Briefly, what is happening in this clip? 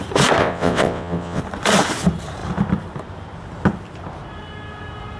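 Irregular clicks, knocks and thuds of a torque wrench's cardboard box and black plastic carrying case being handled and opened on a glass counter, and the wrench being lifted out.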